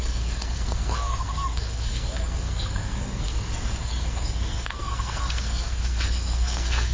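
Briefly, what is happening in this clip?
A cast net and climbing perch being handled on wet ground: scattered sharp clicks and slaps, over a steady low rumble.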